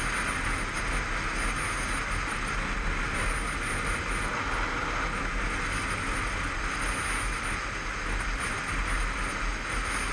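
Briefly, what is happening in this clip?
Steady wind rush and road noise of a motorcycle at dual-carriageway speed, heard through a helmet-mounted camera, with the Honda CBF500's parallel-twin engine note underneath.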